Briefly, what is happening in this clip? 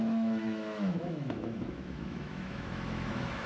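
BMW S1000R's inline-four engine with an Akrapovič exhaust at full throttle on a motorcycle dynamometer.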